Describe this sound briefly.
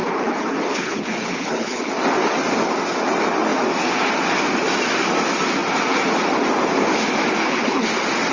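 Cyclone-force wind with driving rain.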